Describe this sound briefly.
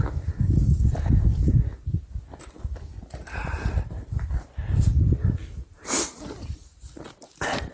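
Wind buffeting the camera microphone in irregular low gusts, with a hiker's heavy breathing after a steep, loose climb at high altitude.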